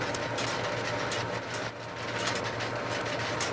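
Steady hum and whir of running telephone-exchange switching equipment, with a low mains hum beneath and a scatter of sharp clicks through it.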